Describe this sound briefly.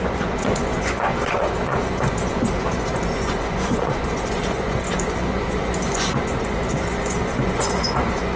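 Hard plastic dog puzzle toy clicking and clattering as a puppy noses and tugs at its sliding pieces: irregular sharp clicks and knocks.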